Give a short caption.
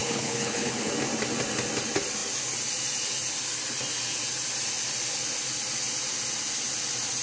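Electric burr coffee grinder running, grinding coffee beans with a steady, loud whir.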